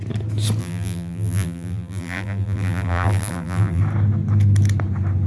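Stiff paper postcards handled and flipped through by hand: a run of short rustles, slides and taps, the loudest rustle about halfway through, over a low steady hum.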